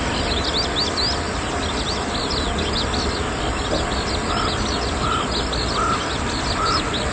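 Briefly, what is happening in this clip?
A three-car 103 series 1500 electric multiple unit running away into the distance.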